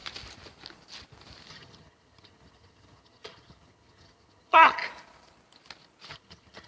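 Crunching of snow and brush as a person scrambles up out of deep snow among branches, then quieter steps in snow. About four and a half seconds in comes one short, loud vocal cry, and the sound cuts off just before the end.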